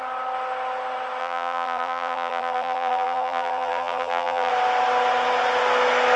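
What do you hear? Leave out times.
Soviet-built 'Ludmilla' (Großrusse) heavy diesel locomotive's V16 engine running as it approaches with a sand train: a steady droning hum with several held tones, growing gradually louder.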